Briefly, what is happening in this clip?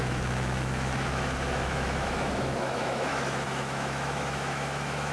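A moving road vehicle's engine.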